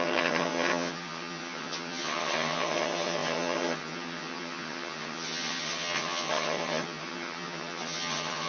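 High-voltage electric arc from a salvaged microwave oven transformer's secondary, drawn from a terminal with a grounded probe: a buzzing, hissing crackle over an electrical hum, in four stretches of about one and a half to two seconds each. A weaker hum carries on between them.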